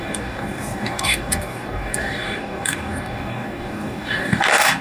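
Light clicks and handling of small plastic and metal parts as a night vision attachment is fitted onto a rifle scope, with one short, loud burst of noise near the end.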